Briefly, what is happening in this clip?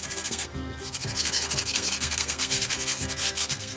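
Hand sanding with a folded sheet of sandpaper on primed wooden buggy wheel spokes and a carved scroll piece. This is the finish sanding of the primer.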